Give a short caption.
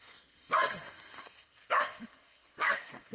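A dog barking.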